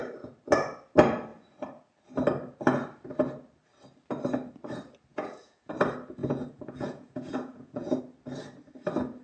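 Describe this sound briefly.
Polished brass barrel of an antique beer hand pump being screwed down onto its threaded brass base by hand.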